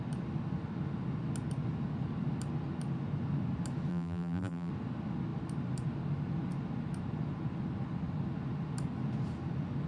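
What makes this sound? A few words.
computer mouse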